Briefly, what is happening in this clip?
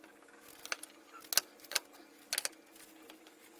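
Thin wooden slats handled by hand.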